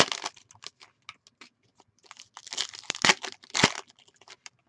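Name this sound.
card pack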